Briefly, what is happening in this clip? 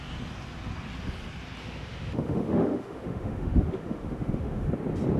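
Wind buffeting the microphone in uneven gusts.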